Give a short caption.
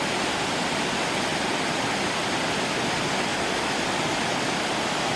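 A small woodland waterfall cascading down rock ledges into a brook that rushes over stones: a steady rush of falling and splashing water.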